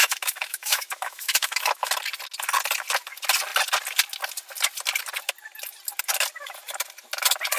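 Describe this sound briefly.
Knife slitting packing tape on a cardboard shipping box.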